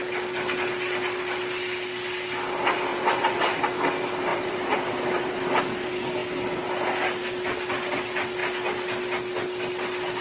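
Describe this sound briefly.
Heavy-duty K9 dog dryer blowing air through its hose into a dog's thick coat: a loud, steady rush of air over a constant motor hum. The rush changes and flutters as the nozzle moves through the fur.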